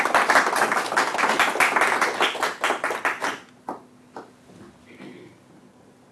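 Small audience applauding, the clapping thinning to a few last claps and stopping about three and a half seconds in.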